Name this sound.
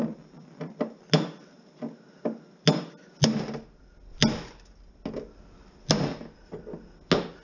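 axe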